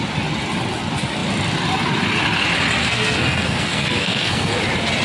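A large coach bus passing close by in street traffic, its engine rumbling steadily with a motorcycle going past; the noise swells to its loudest in the middle.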